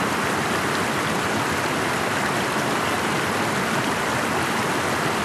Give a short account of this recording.
small but powerful river. Tech Note : Sony PCM-D100 internal microphones, wide position.